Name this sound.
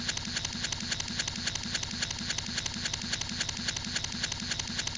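audio loop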